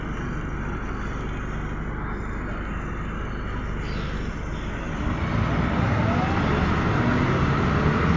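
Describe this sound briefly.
Mercedes-Benz O405 city bus heard from inside the cabin while driving: engine running under road and tyre noise.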